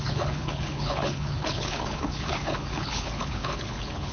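Thai Bangkaew puppies licking and nosing at plastic feeding bowls, with a faint scatter of irregular clicks and taps as the bowls shift on concrete; the food is all gone.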